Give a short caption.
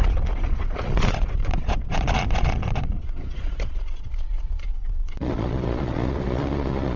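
A car collision heard through a dashcam microphone inside the car.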